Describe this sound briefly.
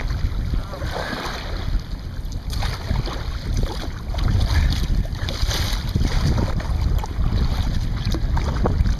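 Wind buffeting the microphone with a steady low rumble.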